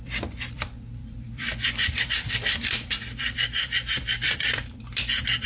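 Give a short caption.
Quick back-and-forth rubbing strokes from cleaning the metal housing of an old GE bench grinder.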